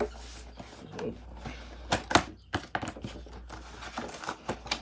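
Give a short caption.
Action-figure packaging being opened and handled: cardboard and plastic rustling and crinkling, with a few sharp clicks and knocks.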